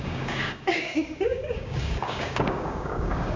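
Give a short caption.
A woman laughing, in two short bouts.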